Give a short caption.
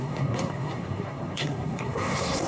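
Close-up chewing and crunching of raw salad vegetables such as lettuce leaves and cucumber, in many irregular bites.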